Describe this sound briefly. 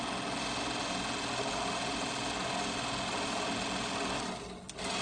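Ford 2000 tractor's DC generator, jumpered and fed battery voltage, spinning as an electric motor with a steady whir.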